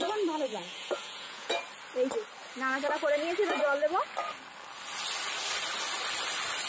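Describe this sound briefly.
A metal spatula stirs and scrapes fried potato and raw green banana pieces in an aluminium wok, giving repeated short squeals that rise and fall.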